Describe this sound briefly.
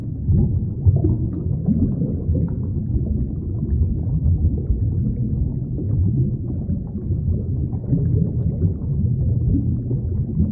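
Steady, muffled low rumble of moving water picked up by an underwater camera submerged in a stream.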